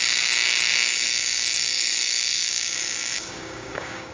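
AC TIG welding arc on cast aluminum, buzzing steadily as weld is built up around a bolt hole. The arc cuts off about three and a half seconds in, leaving a faint sound that fades away.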